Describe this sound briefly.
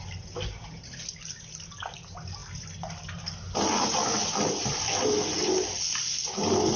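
Dishes being washed by hand in a plastic basin: light splashing and small clinks.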